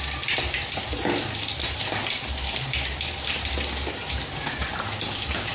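Pindang fish dusted with flour, frying in hot oil in a wok: a steady sizzle with scattered small pops and crackles.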